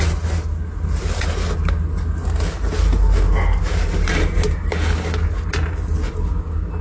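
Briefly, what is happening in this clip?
Eastern Hermann's tortoise chewing cucumber and greens: a run of small, irregular crunches and clicks.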